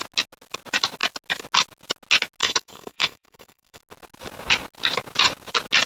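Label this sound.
playing cards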